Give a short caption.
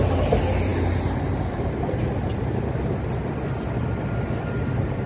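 Steady city street traffic noise from passing vehicles.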